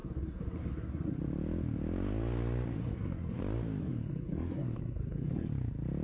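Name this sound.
snowmobile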